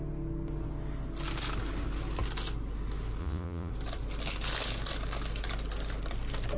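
Baking paper crinkling and rustling in irregular bursts as the parchment lining is gripped and pulled to lift a baked cake out of its metal tray.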